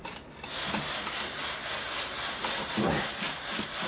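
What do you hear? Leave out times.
A hand tool scraping back and forth against the metal of a pickup truck's front suspension parts.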